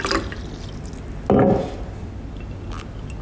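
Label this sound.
water pouring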